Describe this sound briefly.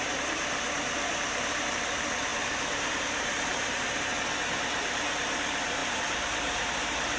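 Band sawmill running steadily, its blade cutting through a young teak beam.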